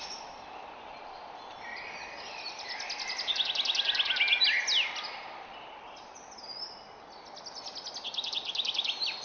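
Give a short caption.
Forest ambience.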